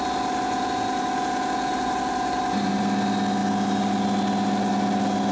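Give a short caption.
Steady hum of running processing machinery: an even whining tone throughout.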